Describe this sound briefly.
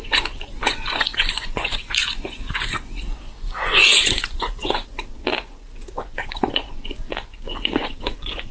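A person eating close to the microphone: biting and chewing soft, fatty meat, with many quick wet mouth clicks and three longer, louder noisy bursts.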